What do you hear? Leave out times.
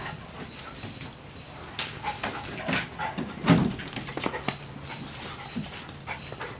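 Puppies playing: dogs whimpering and giving short barks amid the scrabbling and splashing of a puppy in a shallow plastic wading pool.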